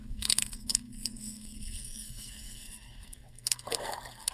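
Fishing reel being cranked to bring in a hooked fish: a run of sharp metallic clicks and a high whir that stops shortly before the end, over a steady low hum.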